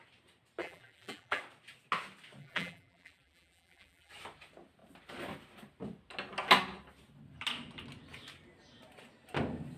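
Footsteps, then metal barrel bolts clacking as a panelled door and then a mesh screen door are unlatched and opened. The loudest is a sharp clack about halfway through, and the screen door rattles open near the end.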